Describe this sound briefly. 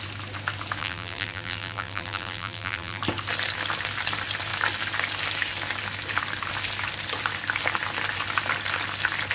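Egg-and-flour-coated chicken drumsticks deep-frying in hot oil in a pan.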